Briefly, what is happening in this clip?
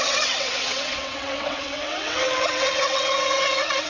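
Radio-controlled model speedboats running fast: a steady motor whine that steps up and down in pitch, over the hiss of the hulls cutting through the water.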